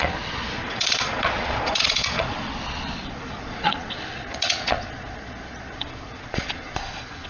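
A few short runs of light mechanical clicking and rattling, the clearest about one and two seconds in and again near the middle, over a faint steady hiss.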